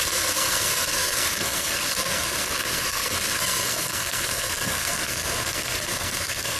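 Chopped onion, celery, carrots and garlic sautéing in oil in a pot: a steady sizzle, with soft stirring from a silicone spatula.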